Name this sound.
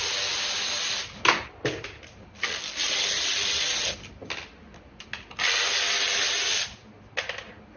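power tool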